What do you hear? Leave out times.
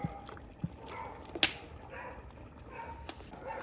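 A dog giving short calls now and then.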